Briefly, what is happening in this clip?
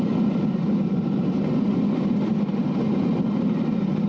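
A steam-hauled passenger train running past at speed: a steady, loud rumble of the coaches rolling on the rails behind the locomotive.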